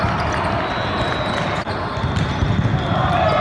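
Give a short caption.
Busy indoor volleyball hall: a steady din of players' and spectators' voices, with volleyballs being hit and bouncing as sharp knocks.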